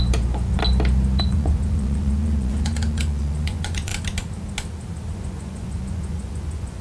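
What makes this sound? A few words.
appliance tester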